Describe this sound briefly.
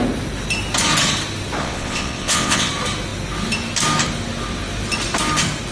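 RFID tag encoding machine running with a steady hum.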